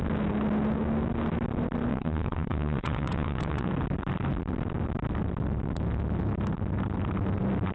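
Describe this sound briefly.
A banger racing car's engine heard from inside the cabin, very loud, its pitch rising and falling over and over as it revs up and backs off around the track, with scattered sharp clicks.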